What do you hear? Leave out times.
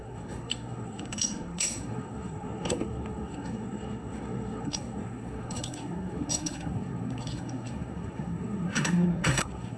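Small metal parts and hand tools being handled.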